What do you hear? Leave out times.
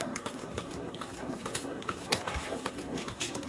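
Casino chips clicking and clacking in quick, irregular taps as a dealer collects chips and cards from the felt table.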